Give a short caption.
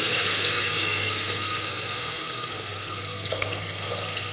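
Water poured from a steel bowl into a hot pressure cooker of freshly fried rice, cumin and whole spices, splashing and sizzling as it hits the hot pan.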